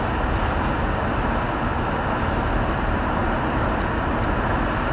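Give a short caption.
Steady road and engine noise heard from inside a car cruising at an even speed.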